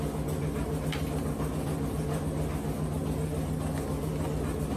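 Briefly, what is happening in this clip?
A steady low hum throughout, with soft handling noises and a few light clicks and knocks of a plastic container as crumbled ground beef is scooped by hand and pushed into bell peppers.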